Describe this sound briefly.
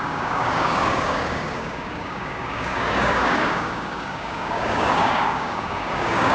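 Road traffic passing a level crossing: a string of cars and lorries, including an articulated lorry, going by one after another. Each one is a swell of tyre and engine noise that rises and fades, about a dozen in all.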